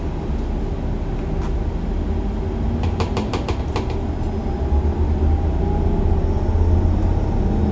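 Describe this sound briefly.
Gillig Advantage low-floor transit bus's engine and drivetrain heard from the driver's seat while driving in traffic: a steady low rumble with a faint whine that drifts in pitch with road speed.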